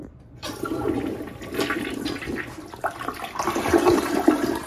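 PROFLO toilet flushing: a rush of water starts about half a second in and swirls down the drain, carrying away the toilet paper floating in the bowl, then fades near the end.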